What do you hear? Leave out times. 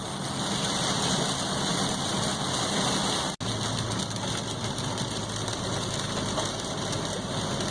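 Heavy rain beating on a car's windshield and roof, heard from inside the cabin, over the steady hum of the car's engine and tyres on the wet road.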